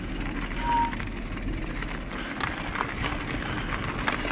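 Mountain bike rolling along a dirt singletrack: steady tyre and trail noise with scattered clicks and rattles from the bike. A brief high tone sounds about a second in.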